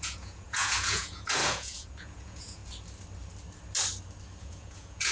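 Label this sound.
crayon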